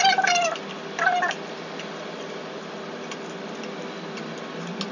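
Kitchen scissors snipping fresh chilies, faint light clicks. Near the start come two short, high-pitched calls about a second apart.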